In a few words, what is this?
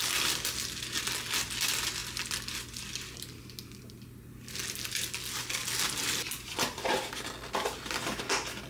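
plastic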